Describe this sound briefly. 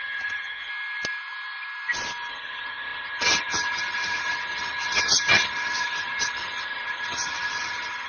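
Table saw motor running with a steady whine.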